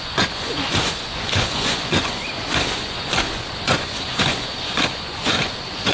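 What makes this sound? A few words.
footsteps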